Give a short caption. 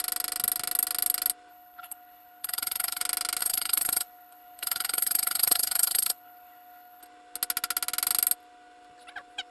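Small hammer tapping quickly and lightly on a socket used as a driver, seating a needle bearing into a Wheel Horse 8-speed transaxle case.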